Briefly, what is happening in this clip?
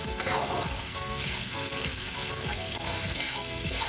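Rice sizzling as it is sautéed in oil in a pot with garlic and onion, stirred with a wooden spoon that scrapes and knocks against the pot now and then.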